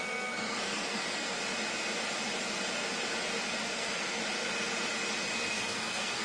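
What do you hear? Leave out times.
Greenworks 24V battery axial-fan leaf blower (BLG306) running, a steady rush of air with a motor whine.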